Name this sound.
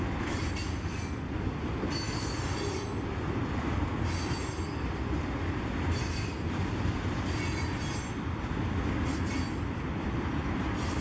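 freight train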